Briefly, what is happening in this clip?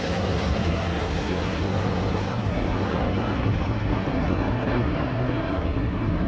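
Airbus A380's four Rolls-Royce Trent 900 turbofan engines climbing out after takeoff: a loud, steady jet roar with a deep rumble underneath.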